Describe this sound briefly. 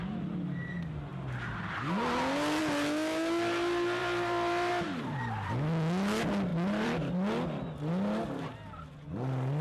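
Porsche 911 rally car's air-cooled flat-six revving hard through repeated gear changes.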